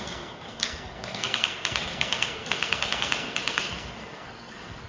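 Airsoft electric rifle firing full-auto: rapid mechanical clicking at about ten shots a second, in two or three bursts between about one and four seconds in, after a couple of single sharp clacks.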